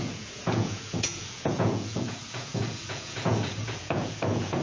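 Butcher's cleaver chopping mutton on a wooden chopping block: a quick, uneven run of heavy chops, about three a second, the loudest about a second in.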